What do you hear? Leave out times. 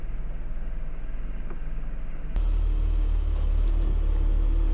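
Crane truck's engine running steadily, a deep low rumble with a faint hum above it.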